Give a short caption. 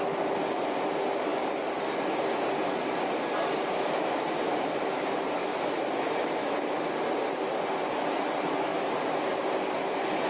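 Steady running noise inside a 413/455-series electric train car cruising through a tunnel: an even rushing roar from the wheels and running gear, with a steady traction-motor hum from the MT54 motors that fades in and out.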